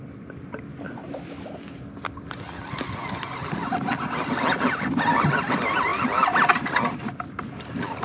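Outboard motor of a passing john boat running, its sound swelling from about two and a half seconds in and easing off near the end.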